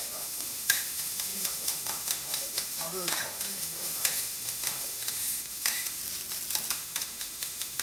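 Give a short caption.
Two metal spatulas scraping and clacking on a steel teppanyaki griddle, many quick irregular strikes, as fried rice sizzles steadily on the hot plate.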